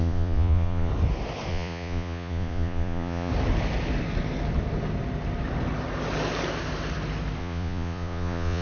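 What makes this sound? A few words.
boat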